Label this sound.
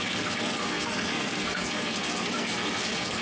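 water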